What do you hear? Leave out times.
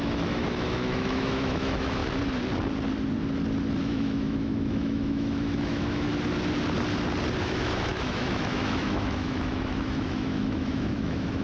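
KTM RC motorcycle's single-cylinder engine running under way at road speed.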